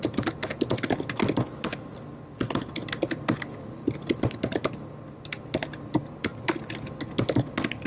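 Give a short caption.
Typing on a computer keyboard: quick runs of keystroke clicks with brief pauses between them.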